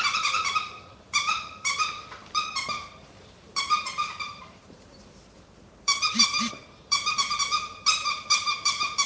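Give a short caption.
Squeaky toy squeezed over and over, giving short high squeaks of steady pitch.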